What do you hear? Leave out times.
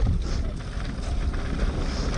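Wind buffeting an action camera's microphone as a mountain bike rides fast down a dirt and rock singletrack, with tyre noise on the trail throughout and scattered sharp clacks and rattles as the bike hits rocks.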